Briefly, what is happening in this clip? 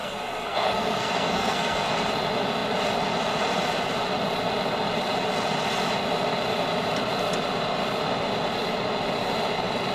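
Steady mechanical drone of a running machine, a hum made of several fixed tones over a noisy haze.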